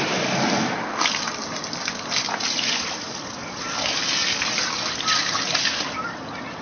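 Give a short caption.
Garden hose spraying water onto a vinyl projection screen.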